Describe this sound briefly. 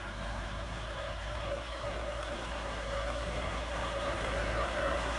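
Kubota M6040 tractor's diesel engine running steadily under load while pulling a disc plough through dry soil.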